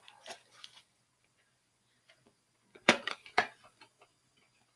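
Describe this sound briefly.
Cardboard trading-card blaster box being handled and torn open by hand.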